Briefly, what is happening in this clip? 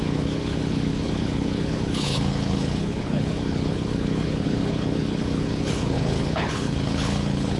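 Skid steer engine idling steadily.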